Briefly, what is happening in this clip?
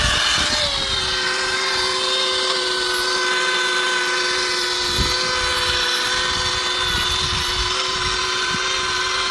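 Hand-held plastic extrusion welder running steadily while it lays a molten bead of welding rod onto the geomembrane liner: a steady motor whine over hot-air hiss.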